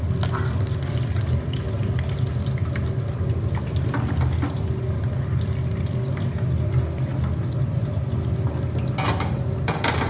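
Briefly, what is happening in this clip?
Samosas deep-frying in a wok of hot oil, a steady sizzling and bubbling over a constant low hum.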